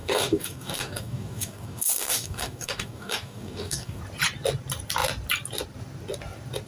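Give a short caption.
Chewing and crunching of crispy fried tilapia, in uneven bursts of sharp crunches with quieter stretches between them.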